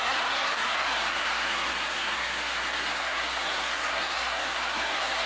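Live comedy audience laughing and applauding in response to a punchline. The crowd noise is loudest at the start and slowly dies down to a low steady wash.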